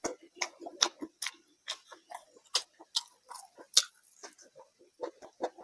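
Close-miked chewing of a mouthful of curried chicken: a steady run of wet mouth clicks and smacks, a few a second.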